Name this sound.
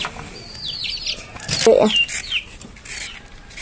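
vegetable cutting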